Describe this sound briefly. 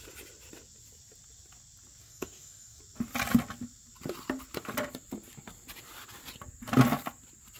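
Scattered light clicks and knocks.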